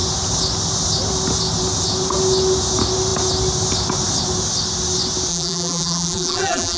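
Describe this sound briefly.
A chorus of insects in the trees making a steady high-pitched buzz.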